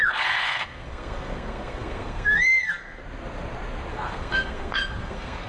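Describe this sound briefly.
Parrots calling from a perch: a few loud whistled calls that arch up and down in pitch.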